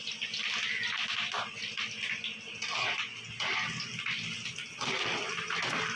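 Cauliflower florets and curry leaves deep-frying in hot oil in a kadai: a steady sizzle with a few sharp crackles.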